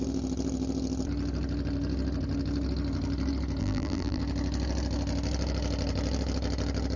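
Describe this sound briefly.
Aprilia Tuono V4 1100 Factory's V4 engine idling steadily through an SC Project GP22 MotoGP-replica exhaust, its idle pitch stepping up slightly a couple of times.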